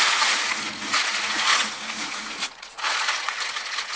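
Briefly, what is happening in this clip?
Thin plastic bag crinkling as gloved hands press and smooth it flat over a spray-painted board, in uneven swells as the hands move.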